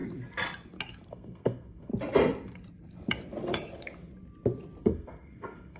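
Forks and spoons clinking and scraping against dinner plates during a meal, a string of separate sharp clinks at irregular intervals.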